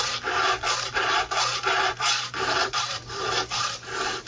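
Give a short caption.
Round chainsaw file rasping across the cutters of a saw chain in quick, repeated push strokes, sharpening the teeth by hand.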